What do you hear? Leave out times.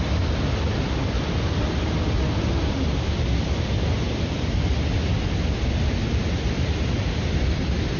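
Waterfall in monsoon flood, a heavy muddy torrent pouring down a rock face: a steady, even rushing of water with no break.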